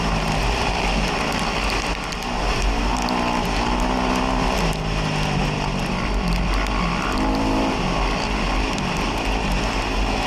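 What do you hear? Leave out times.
Kawasaki KX250F dirt bike's single-cylinder four-stroke engine revving up and dropping back several times as the rider accelerates and shifts along a trail, with wind rumble on the microphone.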